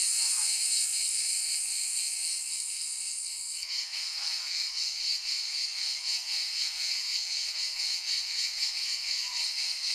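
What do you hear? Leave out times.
Chorus of cicadas, a dense high buzzing that pulses rapidly.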